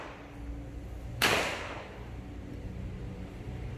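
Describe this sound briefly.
Pistol shots with a ringing echo, from a Walther PP firing rubber bullets: about eight sharp cracks.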